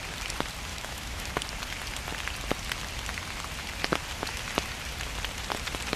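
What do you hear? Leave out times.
Gentle rain falling steadily: an even hiss with many separate, sharp drop hits scattered through it.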